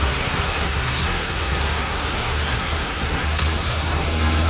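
Steady outdoor street background noise with a constant low rumble, like traffic or wind on the microphone. Two faint clicks come about three and a half seconds in.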